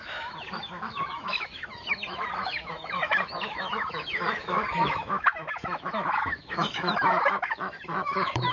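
Many birds calling at once in a dense, overlapping chorus of short chirping calls.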